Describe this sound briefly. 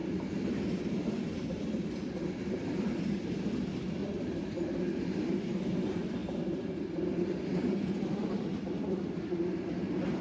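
Loco-hauled passenger coaches rolling past on the station tracks: a steady noise of wheels on rails.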